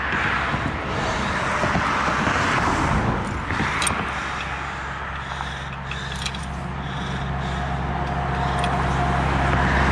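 A road vehicle's engine running nearby, a low steady hum that grows louder toward the end as it comes closer. A few sharp clicks around the middle.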